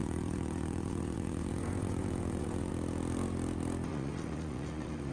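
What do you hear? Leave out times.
Engine of the small handlebar-steered vehicle towing a sled on a rope, running steadily.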